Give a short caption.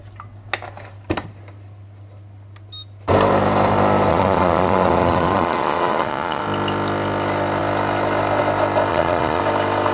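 A few faint clicks.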